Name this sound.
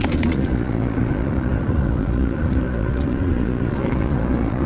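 street traffic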